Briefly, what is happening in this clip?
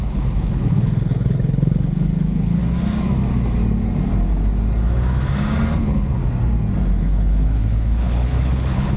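Diesel engine of a JAC truck running, heard from inside the cab, its note rising and falling several times as the truck pulls along at low speed.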